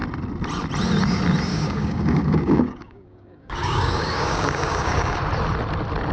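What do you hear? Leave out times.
Onboard sound of a Traxxas 1/16 rally RC car driving over rough asphalt. The electric motor's whine rises with each burst of throttle, over a loud rumble of gears and tyres.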